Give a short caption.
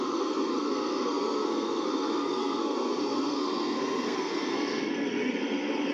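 Loud, steady hiss of noise like radio static, its character shifting in steps.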